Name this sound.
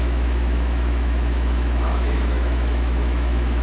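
room tone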